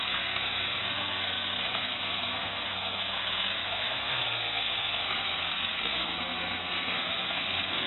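Tractor diesel engines running steadily at a low idle, with no revving.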